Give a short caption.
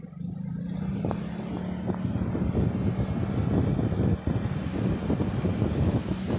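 A motorcycle pulling away and speeding up.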